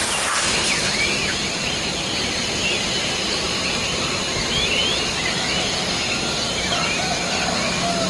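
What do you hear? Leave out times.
Outdoor ambience of many birds chirping and twittering over a steady high insect drone.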